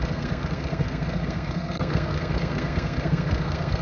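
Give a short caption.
An engine idling steadily.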